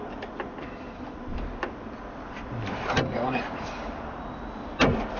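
Metal hand tools clicking and knocking against the engine while a tight compressor bolt is worked loose with a long bar, over steady background noise. There are a couple of duller thuds about three seconds in and one sharp, loud metal knock about five seconds in.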